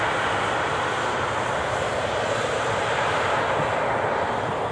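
Twin turbofan engines of an Embraer E-Jet airliner running at high power during its takeoff roll: a steady jet roar that eases slightly near the end as the aircraft moves away.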